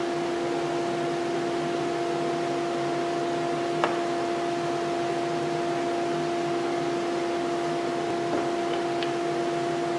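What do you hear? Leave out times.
A few knocks and some light rubbing as a flat steel bar and plywood blocks are set down and handled on a rubber bench mat.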